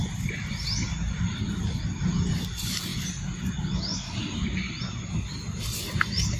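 Outdoor ambience: a steady low rumble with three short, high rising chirps, about a second, four seconds and five and a half seconds in.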